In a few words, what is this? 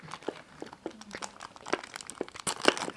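plastic packaging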